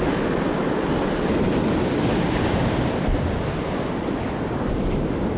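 Shallow surf washing and foaming over sand and reef, with wind buffeting the microphone and a brief low thump about three seconds in.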